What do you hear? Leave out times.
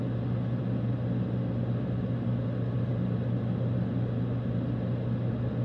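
A steady low mechanical hum, unchanging throughout.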